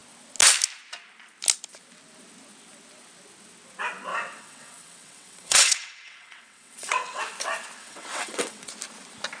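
Zoraki R1 revolver firing 4 mm Flobert rimfire rounds: two sharp, loud shots about five seconds apart, the first about half a second in, with a shorter crack about a second after the first shot.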